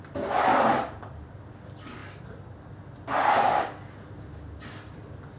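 Broom sweeping a floor: two brushing strokes, about half a second in and again about three and a half seconds in.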